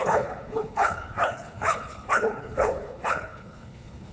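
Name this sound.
dog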